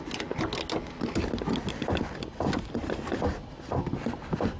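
Ford Thunderbird's starter clicking irregularly, several clicks a second, as the key is turned, without the engine cranking. The owner can't tell whether the starter motor or the battery is at fault.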